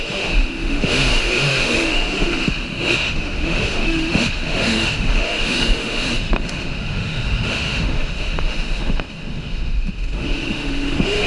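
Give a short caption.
KTM EXC 300 two-stroke single-cylinder enduro engine under hard riding off-road, its pitch rising and falling again and again as the throttle is opened and closed.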